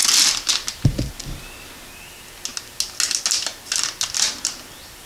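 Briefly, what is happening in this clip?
Plastic bags crinkling and cardboard rustling, with scattered light clicks, as bagged engine valves are handled and lifted out of a foam-lined box.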